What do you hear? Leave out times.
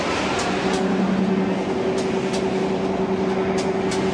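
Hong Ky N1350A wide-belt sanding machine running: a loud, steady mechanical noise with a hum.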